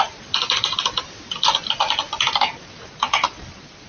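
Computer keyboard typing: several quick bursts of keystrokes with short pauses between them.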